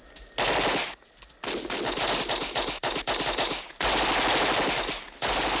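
Long bursts of rapid automatic gunfire, starting about half a second in and broken by short pauses.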